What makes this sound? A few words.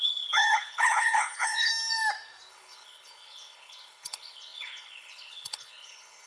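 rooster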